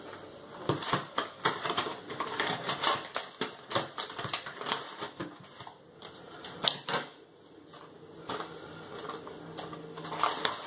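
Plastic packaging of a supermarket meat tray being cut open with a knife and its film peeled and handled: a dense run of crinkles, crackles and clicks, thinning out near the end.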